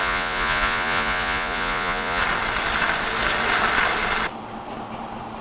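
Electric arc welding crackling steadily. About three-quarters of the way through it gives way to a quieter, duller hiss from a gas welding torch.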